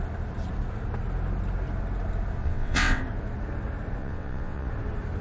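Steady low rumble of a vehicle's engine and road noise inside the cabin as it drives slowly over rough ground. One sharp knock comes about two and a half seconds in.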